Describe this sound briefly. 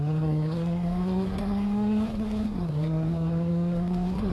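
Rally car's engine heard from inside the cabin, revving up under load through the gears. The pitch climbs steadily.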